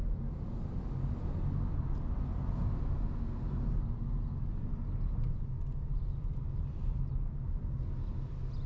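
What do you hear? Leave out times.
Inside the cabin of a 2022 Audi A3 35 TFSI on the move: its 1.5-litre turbocharged four-cylinder engine and the tyres give a steady low rumble, with a few short clicks along the way.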